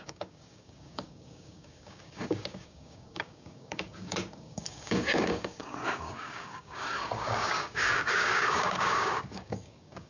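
Small handling noises of chainsaw carburetor parts as the choke lever is squeezed and worked out of its holder: scattered clicks and taps, then a longer stretch of rubbing and scraping in the second half.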